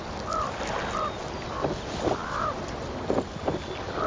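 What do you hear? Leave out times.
Corvids calling with short, repeated croaks over trickling, sloshing water.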